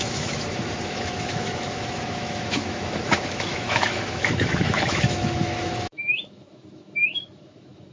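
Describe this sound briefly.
Water trickling and sloshing in a plastic tub holding a husky, over a faint steady hum.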